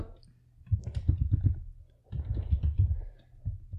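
Typing on a computer keyboard: two quick runs of keystrokes, the first starting about a second in, the second just past halfway.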